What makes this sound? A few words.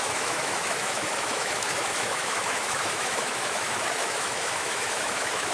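stream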